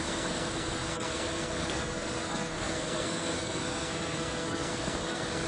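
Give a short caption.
Electric motors and propellers of an E-flite Convergence VTOL model plane in forward flight, picked up by the onboard camera: a steady propeller hum with a thin high whine over loud wind rush on the microphone.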